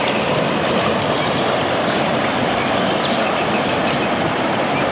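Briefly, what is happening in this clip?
River water flowing steadily over rocks.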